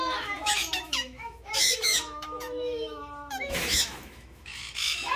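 Parrots squawking several times in shrill bursts, with speech-like chattering babble between the calls.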